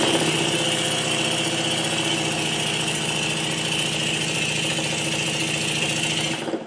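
Stuart 10V model steam engine running steadily on compressed air, with a hiss of air blowing past the piston and the slide valve at each end of the stroke and a slight knock: a sign of a worn or poorly sealing piston and valve. It fades out near the end.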